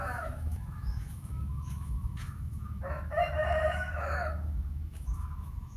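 A rooster crowing twice: one crow trailing off under half a second in, and a second full crow about two and a half seconds in, each lasting about a second and a half.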